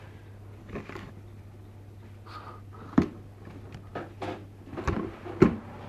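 A clear plastic food container knocking and scraping on a table as a cat nudges it about, a run of hollow clatters with the loudest about two and a half and five seconds in. A steady low hum runs underneath.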